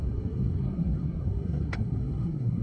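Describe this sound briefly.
A car driving along, giving a steady low rumble of road and wind noise.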